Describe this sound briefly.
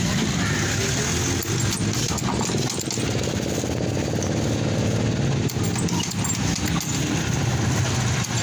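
Intermittent clunks and knocks of a hand-lever french fry cutter as raw potatoes are pressed through its blades, over a steady rumble of street traffic and engines.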